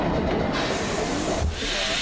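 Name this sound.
steam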